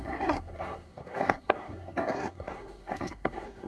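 Fabric scissors cutting through folded layers of fabric: a run of short snipping cuts, about two a second.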